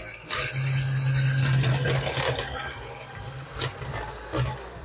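Electric hand mixer whipping cream in a plastic bowl, its motor running with a steady whir, loudest in the first two seconds, and a few sharp knocks later on. The cream is being whipped only to a creamy, soft stage, not stiff.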